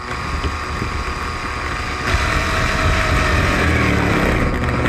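Cordless drill running steadily through a right-angle screwdriver attachment, driving a small screw; the motor gets louder a little over two seconds in.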